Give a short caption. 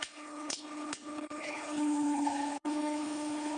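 A hydraulic press runs with a steady motor-and-pump whine. Hard objects crushed under its ram, billiard balls and hard plastic among them, crack and snap sharply in clusters several times.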